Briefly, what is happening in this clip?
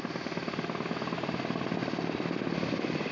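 Sikorsky UH-60 Black Hawk helicopter approaching in flight, its rotor beating steadily over the turbine noise.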